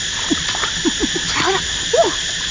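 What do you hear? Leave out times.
Light splashing and trickling water with scattered clicks, over a steady high-pitched background chorus.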